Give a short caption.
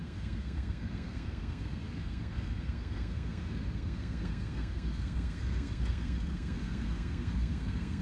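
Freight train of covered hopper and tank cars rolling past, a steady low rumble of wheels on rails.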